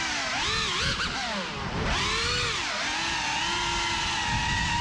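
Brushless motors and ducted propellers of a Geprc Cinelog 35 cinewhoop drone whining in flight, the pitch rising and falling with throttle. It drops briefly about two seconds in, then climbs again and holds steadier.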